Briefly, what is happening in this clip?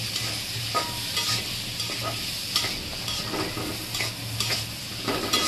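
Sliced onions sizzling as they fry in hot oil in a steel wok.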